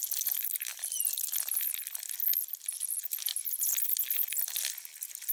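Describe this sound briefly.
Rapid light clinking and clattering of household things being handled, with empty drink cans knocking together in a bowl. It sounds thin, with nothing low in it.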